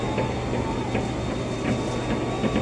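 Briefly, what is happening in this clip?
Distant fireworks going off, heard through an office window.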